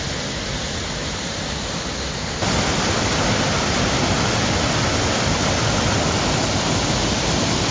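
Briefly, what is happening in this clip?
Roar of a large waterfall.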